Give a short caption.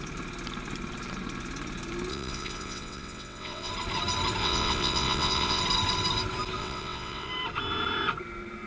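DGSHAPE DWX-42W wet dental milling machine grinding a dental block under coolant spray: a whining spindle and motors over the hiss of the water jets, the pitch shifting as the machine moves.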